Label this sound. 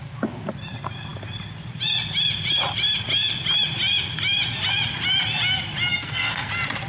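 animal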